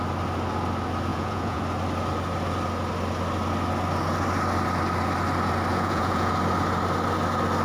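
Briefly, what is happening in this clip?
Tractor-driven wheat thresher running steadily under load, the New Holland tractor's engine and the spinning thresher drum and blower making one continuous drone with a steady high whine.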